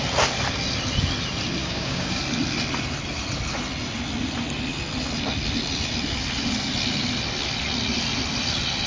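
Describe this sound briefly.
Small electric motors of a toy RC car running steadily, its spinning wheels churning and splashing through shallow water.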